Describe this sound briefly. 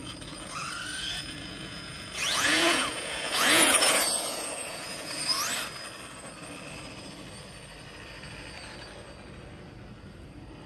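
MCD W5 1/5-scale RC car's TP Power TP5860 brushless motor whining in repeated rising sweeps as it accelerates, with tyre noise on asphalt.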